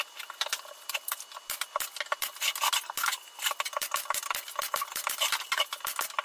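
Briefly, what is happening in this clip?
Brad nailer firing nail after nail into the edge of a pine drawer box, fastening its plywood bottom.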